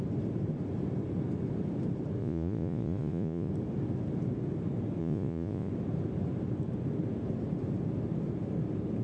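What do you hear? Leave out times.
Steady cabin noise heard from inside an Embraer E190 climbing after takeoff: a low, even rumble of its two GE CF34-10E turbofans and the airflow past the fuselage.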